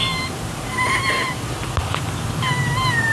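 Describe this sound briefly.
Small dog whining: several long, high whines that slide down in pitch.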